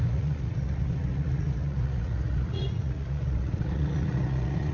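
Water poured from a plastic bucket into a large aluminium cooking pot full of raw goat heads and trotters, over a steady loud low motor rumble.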